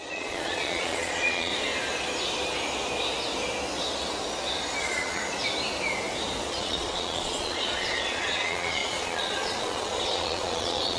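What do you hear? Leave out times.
Outdoor ambience: many small birds chirping over a steady background hiss.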